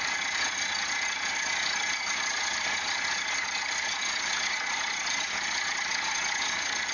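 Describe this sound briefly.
Borewell drilling rig running steadily while drilling: a continuous, unbroken engine drone with a hiss over it as the drill pipe turns in the hole.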